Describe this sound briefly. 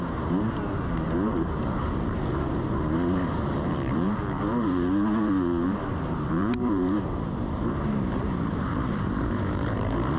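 Motocross bike engine revving hard, its pitch climbing and dropping off again and again, over a steady rush of noise.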